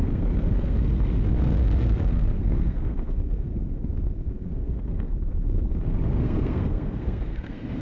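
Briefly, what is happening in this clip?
Wind buffeting an action camera's microphone in paraglider flight.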